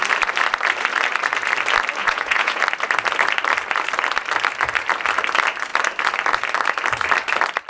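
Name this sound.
applause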